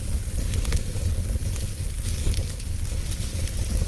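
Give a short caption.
Wood fire burning in an open fireplace: a steady low rumble and hiss, with irregular crackles and a few sharper pops.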